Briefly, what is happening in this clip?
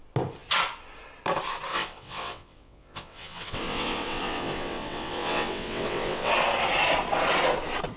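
Wide drywall knife scraping and spreading joint compound across drywall. It starts with short strokes.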